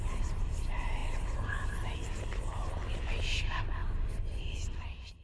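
Whispering voices over a steady low rumble, with faint scattered crackles, fading out at the very end.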